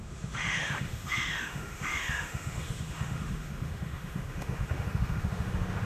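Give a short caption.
A bird calling in two runs of three loud calls in quick succession.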